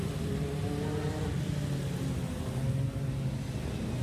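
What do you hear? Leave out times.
Engines of parade motorcycles and a quad bike running and revving as they ride past, a steady engine drone with the pitch rising and falling.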